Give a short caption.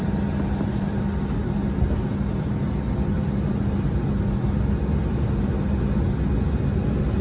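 Jet airliner cabin noise from a window seat: a steady low roar of engines and airflow.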